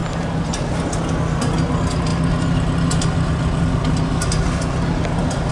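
An engine running steadily, a low, even hum with scattered light clicks over it.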